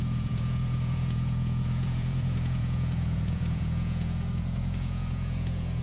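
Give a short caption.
1985 Ferrari 308 Quattrovalvole's V8 engine idling steadily as the car rolls slowly out of a garage.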